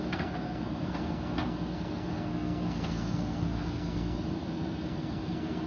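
JCB 3DX backhoe loader's diesel engine running steadily under load while the backhoe arm works the bucket into the mud, with a few short sharp knocks in the first couple of seconds.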